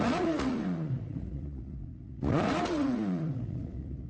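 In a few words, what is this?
motorcycle exhaust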